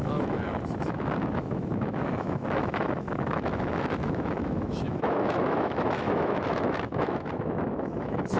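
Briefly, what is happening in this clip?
Steady wind rushing over the microphone, strongest in the low end.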